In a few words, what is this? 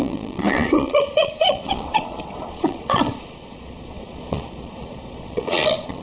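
cat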